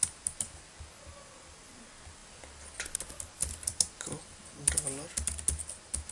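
Typing on a computer keyboard: a few keystrokes at the start, then a quick run of keystrokes through the second half.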